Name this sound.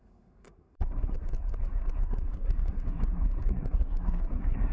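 car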